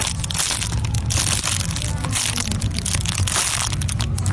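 Clear plastic bags crinkling as squishy toys sealed inside them are handled and squeezed, in irregular bursts.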